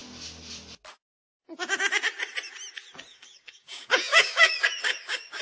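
Laughter in quick, high-pitched pulses, in two bouts after a brief silent gap about half a second in; the second bout, about three and a half seconds in, is the louder.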